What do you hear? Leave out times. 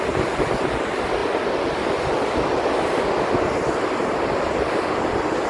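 Steady wash of ocean surf with wind buffeting the microphone, an even noise with a low, uneven rumble beneath it.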